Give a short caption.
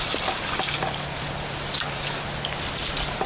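Bare feet stepping through shallow water and mud in wet grass, with a few soft, irregular splashes over a quiet background.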